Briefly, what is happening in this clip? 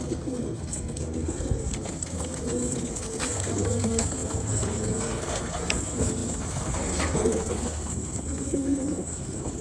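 A flock of German long-distance racing pigeons cooing continuously, many low, wavering coos overlapping.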